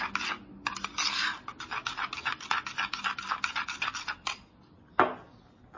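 Metal spoon stirring a thick, creamy mayonnaise-based sauce in a bowl, scraping against the bowl in quick rhythmic strokes. The stirring stops about four and a half seconds in, with one more short scrape a little later.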